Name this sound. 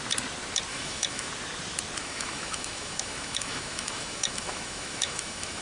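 radio controls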